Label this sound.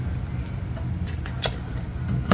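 rattle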